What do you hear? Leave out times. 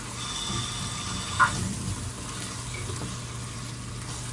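Chicken pieces frying in onion-tomato masala, sizzling steadily while a wooden spatula stirs and scrapes through them, with a few knocks of the spatula against the pan.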